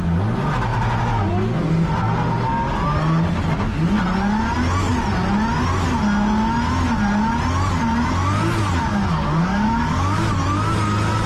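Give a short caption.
Toyota Vios race car's 1.5-litre 1NZ four-cylinder engine at racing speed. The revs climb.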